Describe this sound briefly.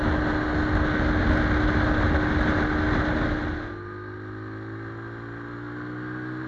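Brixton BX 125 R's single-cylinder 125 cc engine, heard from the rider's seat. First it holds a steady high pitch under heavy wind noise.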